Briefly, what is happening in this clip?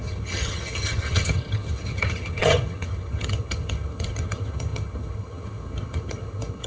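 Paper and cardboard being handled: a planner notepad and cards moved about in a cardboard box of crinkle-paper shred, giving scattered light rustles, taps and clicks.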